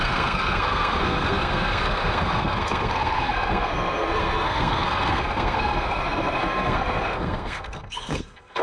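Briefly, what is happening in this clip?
Traxxas X-Maxx RC truck's electric motor and drivetrain whining, the pitch rising and falling with the throttle, over a steady rumble as the truck drives through snow.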